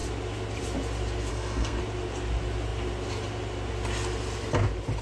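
Steady low hum of the room with a few faint handling noises, and one sharp knock near the end as something is set down on the kitchen counter.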